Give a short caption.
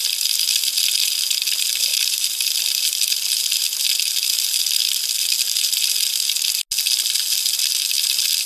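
Underwater sea ambience: a dense, steady crackle and hiss of tiny clicks, typical of snapping shrimp on a reef.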